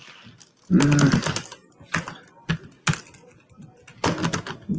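Typing on a computer keyboard: several short runs of keystrokes with brief pauses between them.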